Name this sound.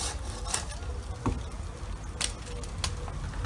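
hand saw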